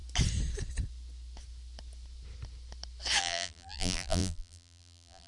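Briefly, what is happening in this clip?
A person crying.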